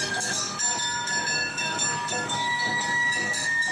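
Awa odori festival band playing: long held bamboo-flute notes over a fast, steady clanging of metal kane gongs and drum beats.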